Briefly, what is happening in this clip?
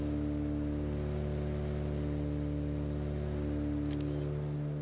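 Cabin noise of a Britten-Norman Islander in cruise: its twin piston engines and propellers drone steadily, with a slow, uneven wavering beat.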